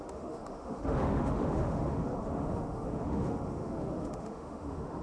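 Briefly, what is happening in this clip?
Steady rain.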